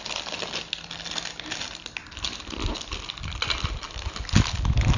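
Plastic packaging crinkling and rustling in irregular little crackles as a new set of hair ties is unwrapped and handled. A few dull low thumps come near the end.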